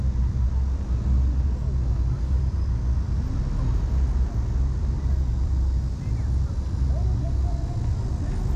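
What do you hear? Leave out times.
City traffic on a busy road, running steadily with a deep rumble, mixed with passers-by talking.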